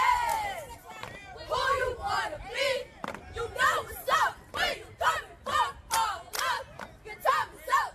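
A squad of girl cheerleaders shouting a cheer together, the words coming in short, evenly spaced bursts of about two or three a second over the second half.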